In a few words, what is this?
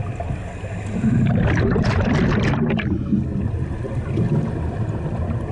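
scuba bubbles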